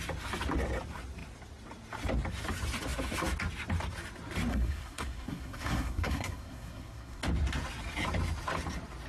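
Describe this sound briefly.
Plastic dashboard trim of a 1989–95 Toyota truck being worked loose by hand: scattered clicks, knocks and rubbing of plastic.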